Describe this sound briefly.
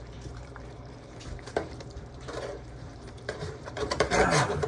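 A metal slotted spatula scraping and knocking against a frying pan while turning slices of luncheon meat in a sticky glaze.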